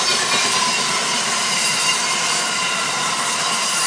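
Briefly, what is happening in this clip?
Amtrak passenger train passing at speed: the steady rush of steel wheels on rail.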